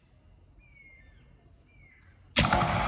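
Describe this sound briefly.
PCP Elite pre-charged pneumatic air rifle firing an arrow.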